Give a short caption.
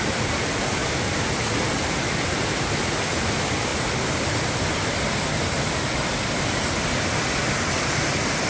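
Waterfall pouring down steep rock and splashing onto boulders.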